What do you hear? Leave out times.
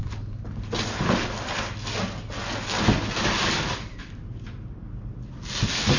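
Sheets of cardboard being slid and laid out on a concrete floor, scraping and rustling in three spells, with several thumps as they are dropped and handled. A steady low hum runs underneath.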